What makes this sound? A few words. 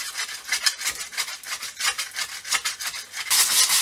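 scraping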